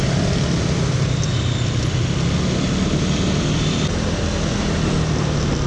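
Yamaha Mio Sporty scooter's small single-cylinder four-stroke engine running steadily while riding, under a steady rush of wind and road noise.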